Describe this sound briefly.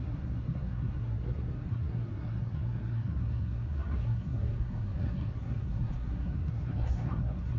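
Steady low rumble and hum of a TTC subway car heard from inside the car, with faint passenger voices over it.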